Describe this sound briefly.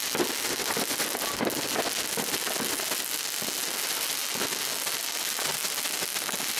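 Fireworks going off continuously: a dense, steady crackle with scattered louder bangs.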